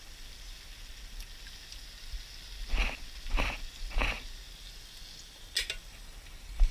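Tinned tomatoes being shaken out of a can into a pot: three short wet plops about half a second apart, then a sharp click and a dull knock.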